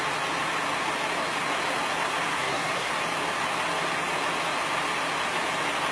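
A fire truck's engine running steadily: an even, unbroken noise with a low hum underneath.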